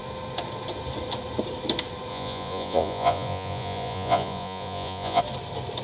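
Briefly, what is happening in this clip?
HP LaserJet CP1025 colour laser printer running its internal drive motors: a steady mechanical whine with irregular clicks and ticks from its gears and mechanism.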